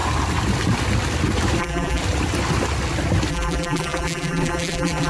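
Water splashing and sloshing as people wade through a shallow, muddy fish pond and drag a net through it, with short irregular splashes over a steady low rumble.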